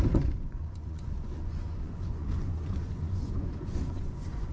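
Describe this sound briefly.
Pickup truck engine running as it plows snow, heard from inside the cab. The hum rises and falls as the truck works back and forth, with scattered knocks and clicks.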